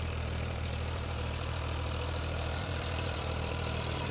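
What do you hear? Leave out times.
Farmtrac 45's three-cylinder diesel engine running steadily under load while it pulls a 16-disc harrow through the soil.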